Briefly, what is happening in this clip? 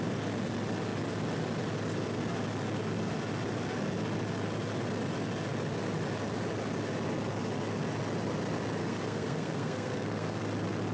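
Tecnam P92 light aircraft's piston engine and propeller running steadily at cruise power, heard from inside the cockpit as a loud, constant drone with a low hum under it.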